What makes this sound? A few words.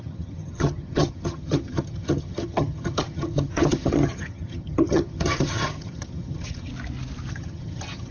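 slime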